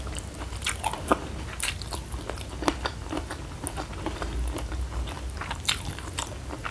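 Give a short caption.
A person chewing a mouthful of rice, sambal and raw leafy greens close to a clip-on microphone.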